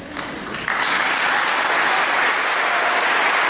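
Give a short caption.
Large audience applauding in an auditorium.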